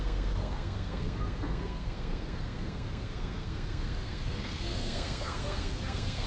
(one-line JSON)
{"title": "Xianfu Rd., Taoyuan Dist., Taoyuan City - In front of the convenience store", "date": "2016-10-12 13:02:00", "description": "In front of the convenience store, Pedestrian footsteps, Woodworking construction sound, Traffic sound", "latitude": "24.99", "longitude": "121.30", "altitude": "111", "timezone": "Asia/Taipei"}